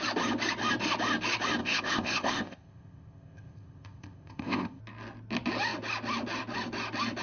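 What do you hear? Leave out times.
Metal hand file rasping back and forth across a 9-carat yellow gold ring held against a wooden bench peg, cutting a groove around the soldered joint ready for laser welding. It comes in several spells of quick strokes with short pauses between them.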